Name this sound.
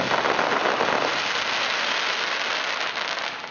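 fireworks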